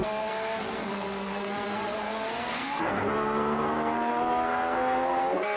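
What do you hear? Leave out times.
Formula 1 race car engines from the early-to-late 1980s, heard onboard, accelerating hard. The pitch climbs through each gear and breaks off at each upshift in a string of short spliced clips.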